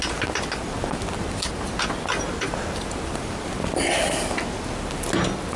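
Ratchet wrench on an engine mounting bolt: scattered sharp clicks as the handle is worked, a short breathy sound about four seconds in, and one loud crack about five and a half seconds in.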